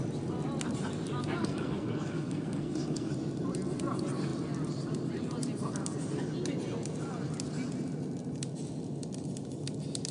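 A log fire crackling with scattered sharp pops over a steady low rumble, with indistinct murmured voices in the background.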